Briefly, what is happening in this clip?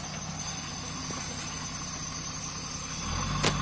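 Off-road 4x4 engine idling.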